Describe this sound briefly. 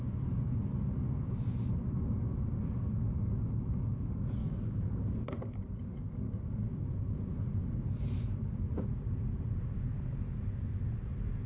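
Wind buffeting a bicycle-mounted camera's microphone while riding on a wet road: a steady low rumble of wind and rolling noise.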